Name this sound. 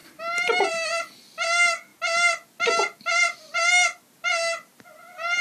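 goshawk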